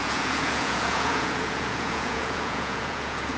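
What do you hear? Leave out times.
Steady background noise: a constant low hum under an even hiss, with no distinct event.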